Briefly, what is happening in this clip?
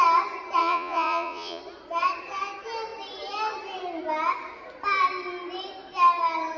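Young children's voices talking, high-pitched and almost without pause.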